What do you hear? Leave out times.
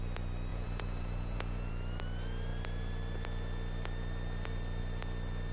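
Steady low hum in the Cessna 172N's cockpit audio as it rolls out along the runway at low power.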